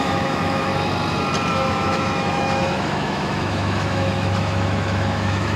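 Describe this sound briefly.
JCB 3DX backhoe loader's diesel engine running steadily at working revs, with a steady whine over the rumble. Its note steps up and down in pitch a few times as the loader works the sand.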